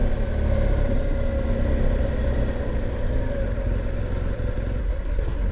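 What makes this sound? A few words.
motorcycle engine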